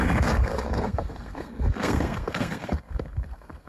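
Irregular soft scuffs, crunches and rustles of a person moving about in snow in winter clothing, beginning with a short noisy burst and fading out near the end.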